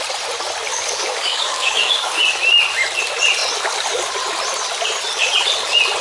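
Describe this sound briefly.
Shallow forest stream babbling steadily over stones.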